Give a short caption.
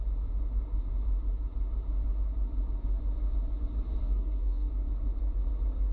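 Wind buffeting the microphone of an action camera on a moving e-bike: a steady, loud low rumble with a rushing hiss above it, likely mixed with tyre noise on the asphalt.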